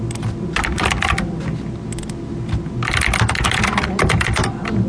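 Typing on a computer keyboard: a few keystrokes about a second in, then a fast run of typing from about three seconds in until near the end.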